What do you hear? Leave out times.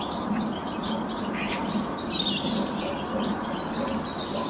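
Wild songbirds chirping and calling in quick, high, repeated notes over steady background noise.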